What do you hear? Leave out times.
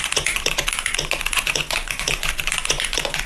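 Two mechanical keyboards, a KBD67 Lite and a D65, typed on at the same time.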